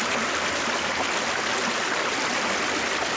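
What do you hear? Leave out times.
Stream water flowing steadily, an even rushing and trickling that doesn't change.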